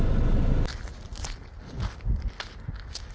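Low rumble of a car heard from inside the cabin, cutting off abruptly about a second in. Scattered footsteps and scuffs on pavement follow.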